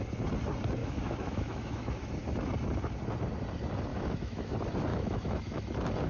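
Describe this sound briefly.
Motorcycle on the move: a steady low engine drone under heavy wind buffeting on the microphone.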